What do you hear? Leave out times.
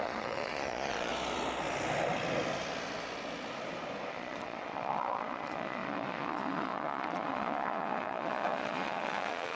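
Jet engines of a three-ship formation, an F-22 Raptor, an F-35A and an F-86 Sabre, flying past.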